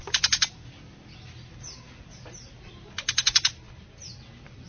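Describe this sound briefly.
Young tiger shrike giving harsh, rapidly rattling chatter calls in short bursts, about a dozen of them with quiet gaps between. A faint low hum runs underneath.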